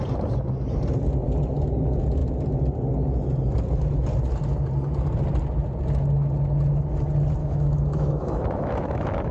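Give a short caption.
A car driving along a road, with a steady low engine drone over road rumble.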